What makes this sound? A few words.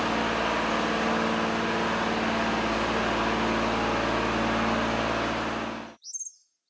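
diesel engine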